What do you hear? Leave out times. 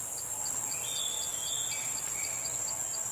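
Chorus of forest insects such as crickets or cicadas.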